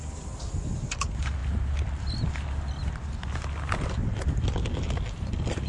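Wind buffeting the camera microphone: a loud, low, rumbling noise, with scattered clicks and knocks from handling the fishing rod and a plastic tackle box.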